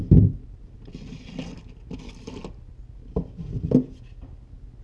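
Handling noise on a wooden workbench: two knocks right at the start, a short rustling scrape, then two more knocks about three and a half and four seconds in.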